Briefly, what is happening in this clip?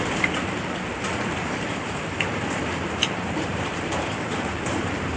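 Wet chewing, smacking and scattered clicks of a man eating squid, rice and sambal with his hands, over a steady loud hiss.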